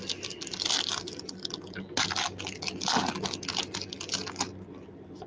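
Foil wrapper of a trading-card pack being torn open and crinkled by hand: a run of crackling rustles with two sharper rips near the middle, dying away about four and a half seconds in.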